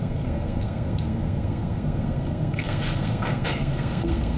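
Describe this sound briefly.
Turpentine poured from a plastic bottle into a small brass cup: a faint trickle with scattered drips.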